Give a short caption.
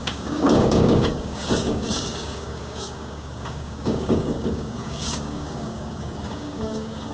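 Handling noises at a workbench.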